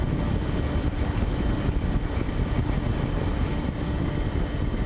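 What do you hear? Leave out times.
Onboard sound of a model aeroplane in flight: the motor and propeller whine steadily over heavy wind rush on the microphone.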